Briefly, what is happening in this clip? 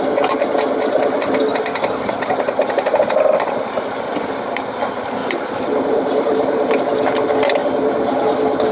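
A steady mechanical hum with a few sharp clicks.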